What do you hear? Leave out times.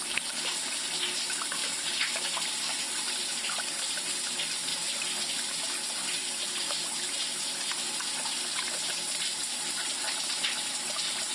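Tap water running steadily into a drain: a constant rushing hiss with faint scattered crackles. It starts abruptly.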